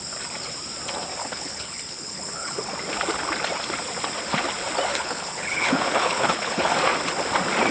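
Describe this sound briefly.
Insects buzzing steadily as two unbroken high tones.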